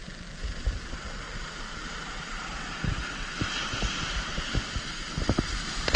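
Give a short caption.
Small surf breaking and washing up a sandy beach, the wash swelling and fading in slow surges.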